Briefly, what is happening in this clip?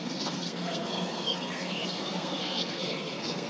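Outdoor ambience: scattered short bird chirps over a steady low hum.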